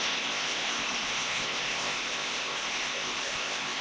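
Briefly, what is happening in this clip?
Steady, even noise of rope-workshop machinery running, including a belt-driven electric winding reel spinning cotton charpai rope into hanks, with no rhythm or clear pitch to it.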